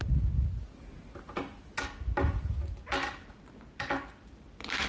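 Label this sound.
parrot beak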